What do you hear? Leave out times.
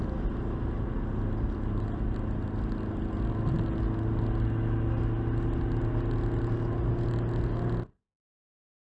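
Inside a car cruising at expressway speed: a steady drone of engine and tyre noise on the road.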